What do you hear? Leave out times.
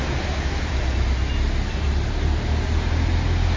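Outdoor ambience: a steady low rumble under a soft, even hiss.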